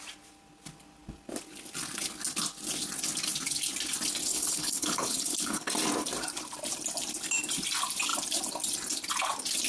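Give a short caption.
Tap water running into a kitchen sink while porcelain teacups and glass mugs are rinsed by hand, with knocks and clinks of china against china.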